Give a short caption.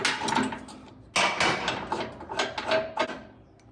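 Hand ratchet clicking in bursts as an 18 mm socket backs out the bolts holding a transmission cross member to the frame, with short pauses between the runs of clicks.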